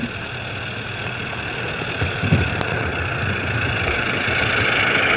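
Small-scale garden-railway steam train rolling toward and past on outdoor track: a steady hiss and rolling noise that grows louder as it nears, with a sharp click about two and a half seconds in.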